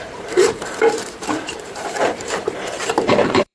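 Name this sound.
fan motor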